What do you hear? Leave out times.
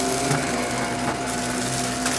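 Shark upright vacuum cleaner running with a steady whine, close-miked at the brushroll, with crackling and rattling as small pellets and grit are sucked up off the carpet.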